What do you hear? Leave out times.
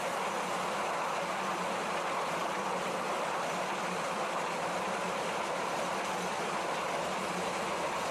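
Diesel-electric passenger train approaching round a curve.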